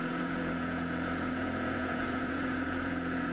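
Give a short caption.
A Super Decathlon's four-cylinder Lycoming engine and propeller droning steadily in flight, heard from a camera mounted outside on the wing, with a slight wavering in pitch.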